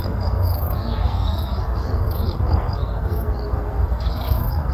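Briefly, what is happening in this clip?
Insects chirping.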